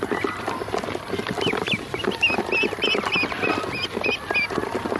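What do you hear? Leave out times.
A brood of ducklings peeping in runs of short high chirps while they peck feed from a plastic basin, their bills tapping on the plastic in many small clicks.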